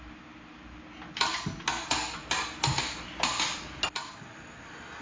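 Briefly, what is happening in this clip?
A hand wrench worked in quick strokes on a suspension bolt.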